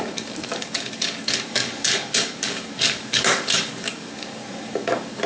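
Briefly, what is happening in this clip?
Screwdriver working the small Phillips head screws out of a Lenovo ThinkPad P50's bottom cover: light clicks and ticks of metal on screw and plastic, coming in quick runs of clicks with short pauses between.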